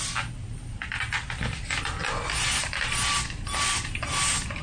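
Trigger spray bottle of alcohol-water mix misting, with short faint hissing bursts about once a second as the trigger is squeezed to wet down loose scenery material.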